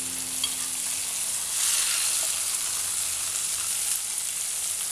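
Hot ghee with fried coconut pieces, cashews, raisins and sesame seeds poured from a small kadai onto hot payasam, sizzling and hissing. The hiss grows louder about two seconds in.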